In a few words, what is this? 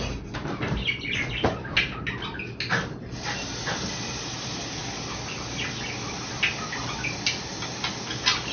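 water tap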